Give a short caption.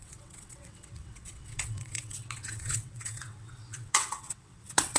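Two raw eggs cracked over a ceramic plate in turn.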